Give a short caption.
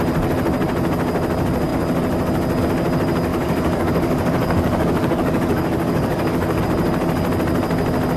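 Loud, steady engine drone with a fast rattling pulse, holding even throughout.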